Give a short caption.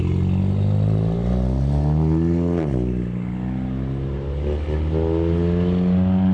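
Modified car engine accelerating hard as the car pulls away.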